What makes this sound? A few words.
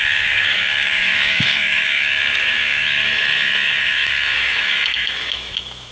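toy motor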